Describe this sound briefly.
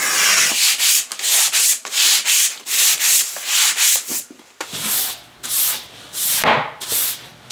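Hand sanding with a piece of 80-grit sandpaper rubbed along the beads of a beadboard panel, tuning up the planed bead.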